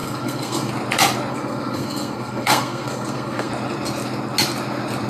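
Metal turner clinking against the side of a stainless-steel pot while stirring a chunky stew, three sharp clinks with the middle one loudest. A steady low hum runs underneath.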